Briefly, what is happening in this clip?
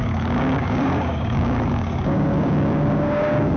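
Car engines idling with several short revs.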